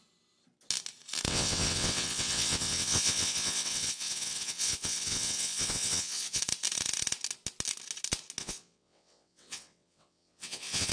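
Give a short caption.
Wire-feed welder arc-welding on the rusty steel mower deck.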